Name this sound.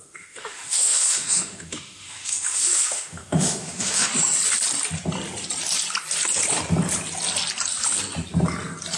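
water splashing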